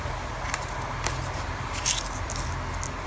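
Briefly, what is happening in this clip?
A small spiral-bound memo book being handled and its card cover flipped open.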